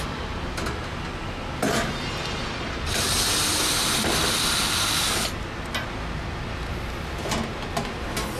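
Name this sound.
drill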